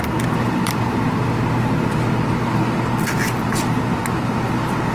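A few light clicks and taps of a metal fork against a ceramic plate as a soft taco is pressed and folded, over a steady low hum.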